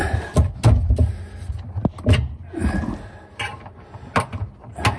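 Irregular knocks, clicks and rattles of the calorifier's metal mounting strap being worked against its bracket while trying to line up the holes, with low thuds from the tank being shifted. It cuts off suddenly shortly before the end.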